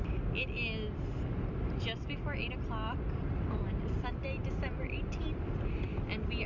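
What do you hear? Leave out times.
A woman talking inside a moving car, over a steady low road-and-engine rumble in the cabin.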